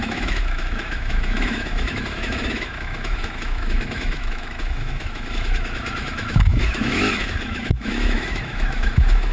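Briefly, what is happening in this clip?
Dirt bike engine running and revving under throttle on a muddy trail.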